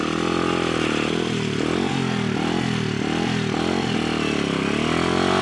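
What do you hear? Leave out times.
150cc ATV engine revving up and down again and again as the quad is driven through mud.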